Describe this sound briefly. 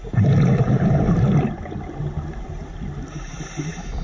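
Scuba diver breathing through a demand regulator underwater.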